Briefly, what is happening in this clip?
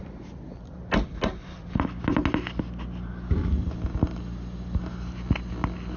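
Irregular sharp clicks and taps.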